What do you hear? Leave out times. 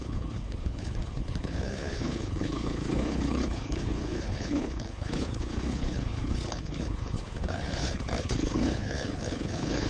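Off-road dirt bike engine running on a rough trail ride, heard from on the bike, its pitch rising and falling with the throttle. Frequent knocks and rattles come from the bike riding over the bumpy ground.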